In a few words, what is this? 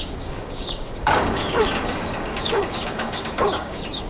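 dog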